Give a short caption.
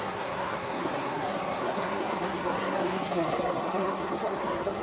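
Machinery of a stainless steel wire annealing line running: a steady mechanical din from the wire take-up and winding machines, with a few held hum tones over a broad noise.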